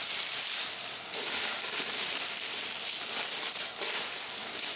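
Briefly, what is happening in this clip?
Thin plastic slow cooker liner crinkling and rustling as it is worked into a crock pot, in several irregular bursts.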